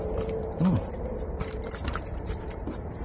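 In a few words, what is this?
fishing tackle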